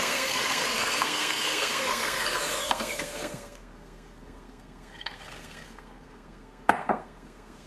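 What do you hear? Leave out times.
Black & Decker PowerPro electric hand mixer running at a steady speed, its beaters creaming brown sugar and butter in a glass bowl, with a steady whine.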